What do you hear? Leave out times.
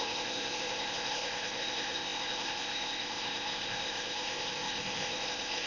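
CNC gantry milling machine's spindle and end mill cutting aluminium: a steady, loud machining whine made of several held tones.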